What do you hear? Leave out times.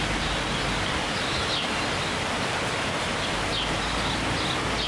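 Outdoor ambience of small birds giving scattered short chirps over a steady hiss of wind in the leaves.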